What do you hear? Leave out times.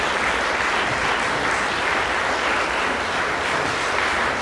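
Audience applauding.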